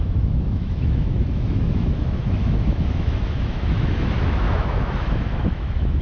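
Wind buffeting the microphone over shallow sea water, with a brief swell of water noise about three and a half to four and a half seconds in.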